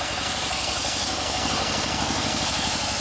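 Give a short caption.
Sawmill machinery running steadily: a continuous engine drone with a thin, steady high whine above it.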